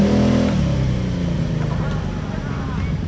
Sanmin, Kaohsiung - Next to schools